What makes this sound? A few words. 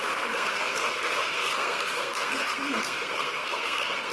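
applause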